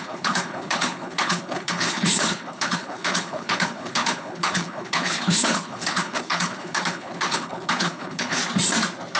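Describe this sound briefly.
United 2 HP hit-and-miss gas engine running with no load.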